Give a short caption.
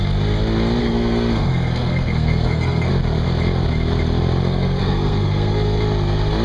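Off-road vehicle engine pulling along a dirt trail, its pitch climbing and dropping again and again as the throttle and gears change.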